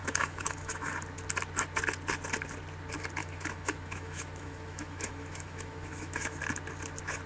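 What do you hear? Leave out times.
Irregular light clicks and crinkles of a thin plastic cup being cut with scissors and handled, over a steady low hum.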